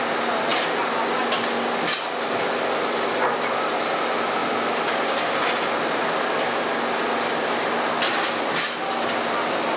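Lead cathode casting machine running: a loud, steady mechanical din with a low hum and a few sharp metallic clanks scattered through it.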